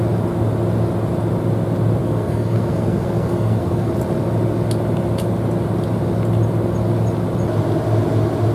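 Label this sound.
cat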